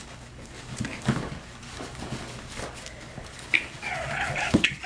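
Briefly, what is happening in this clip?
Four-week-old French Bulldog puppies playing, with scattered scuffles and rustling on the cloth.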